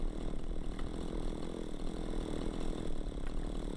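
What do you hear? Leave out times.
Two-stroke petrol chainsaw idling.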